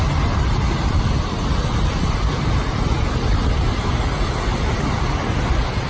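Cars driving through a flooded street, their tyres pushing through deep water in a steady, even rush of noise.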